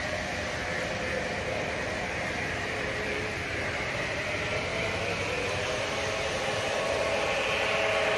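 O-gauge MTH model of a BNSF Dash 9 diesel locomotive running on three-rail track: a steady hum and hiss of its sound system's diesel engine, the motors and wheels on the rails, and its smoke unit. It grows louder near the end as the locomotive comes close.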